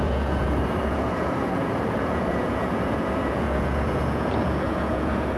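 Bobcat E55 compact excavator's diesel engine running steadily while its arm is worked, with a single knock about four seconds in.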